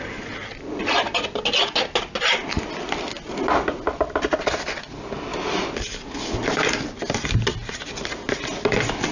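Cardstock being handled, slid and pressed by hand on a cutting mat: irregular rustling and scraping with small clicks, and two sharper knocks.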